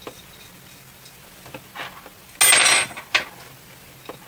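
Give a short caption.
Small metal assembly hardware being handled: light clicks and clinks.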